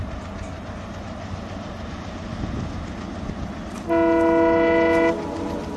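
Diesel locomotive hauling a passenger train, its engine rumbling steadily as it approaches, then sounding one horn blast of just over a second, about four seconds in.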